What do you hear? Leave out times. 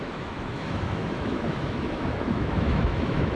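Gusty wind buffeting a GoPro's microphone.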